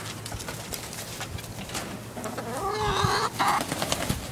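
Chickens clucking, with one longer wavering call of about a second some two seconds in.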